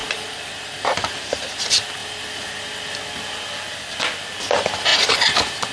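Hands handling a cardboard box and its packaging: scattered knocks and rustles about a second in, a sharp knock just past four seconds, then a quick cluster of clicks and crinkles near the end.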